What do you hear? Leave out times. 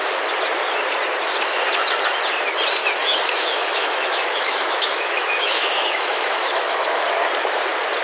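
Steady rushing outdoor background noise, with a few songbird chirps and a short trill above it.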